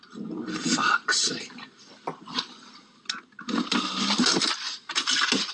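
Handling noise from a phone's microphone: irregular rustling, scraping and knocking as the covered phone is moved about, getting busier and louder in the second half.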